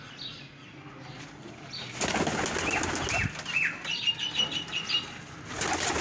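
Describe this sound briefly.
White high-flyer pigeons flapping their wings as they take off from a ledge, in two loud bouts of rapid wingbeats.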